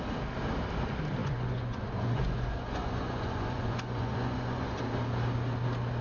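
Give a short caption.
Cab interior of a 1987 Toyota FJ60 Land Cruiser on the move: its 4.2-litre inline-six engine drones in a tractor-like way over steady tyre and road noise. The engine note dips and comes back up a few times as the speed changes.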